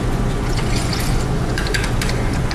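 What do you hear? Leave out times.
Dyed vinegar being poured from a plastic test tube into a zip-lock bag, a steady soft trickle of liquid.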